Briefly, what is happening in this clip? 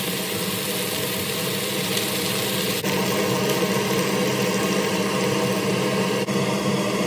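Chicken, onion and potatoes sizzling in a hot wok, with a steady mechanical hum underneath; the sound shifts slightly at a couple of cuts between shots.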